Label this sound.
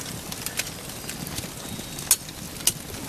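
clicks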